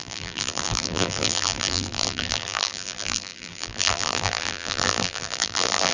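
Foil wrapper of a Pokémon TCG Lost Origin booster pack crinkling as it is handled and torn open. The crackles are irregular, and the sharpest one comes about four seconds in.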